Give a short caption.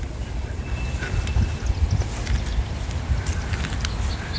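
Footsteps walking across grass, under a steady low rumble on the phone's microphone and a few faint ticks.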